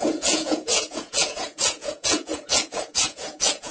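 Plastic sheeting rubbed and rustled in quick repeated strokes, about three to four a second.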